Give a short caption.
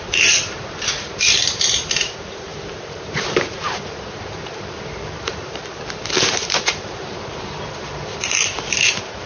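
Packaging on a smartphone box being cut, torn and peeled off, heard as irregular bursts of tearing and crinkling with small handling knocks and clicks in between.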